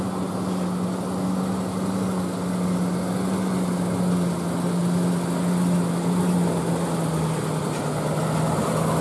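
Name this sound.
truck engine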